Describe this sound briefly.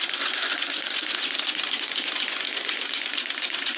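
Homemade two-cylinder 12-volt solenoid engine running steadily: a fast, even clatter of clicks.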